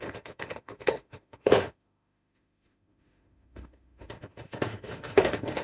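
Hard plastic Hot Wheels track parts clicking, clattering and scraping against each other and the cardboard box as they are handled. The sound comes in two spells of quick knocks and rustles with a pause of about two seconds between them, the sharpest knocks near the end of each spell.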